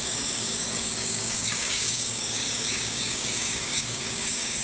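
Compressed air blowing from an air nozzle in one steady hiss, blasting dirt off an air compressor's intake filter parts.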